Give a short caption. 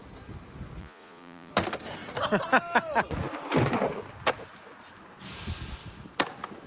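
Skateboard wheels rolling over rough concrete, broken by several sharp clacks of the board popping and landing.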